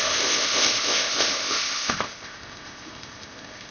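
Freshly diced onion sizzling loudly in hot oil in an aluminium pan while being stirred with a wooden spoon. A single knock comes about two seconds in, and after it the sizzle is much quieter.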